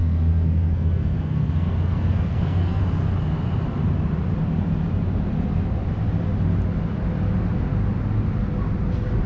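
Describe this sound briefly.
Road traffic on a city street: a steady low rumble of passing cars and other vehicles, with a few vehicles briefly rising and fading as they pass.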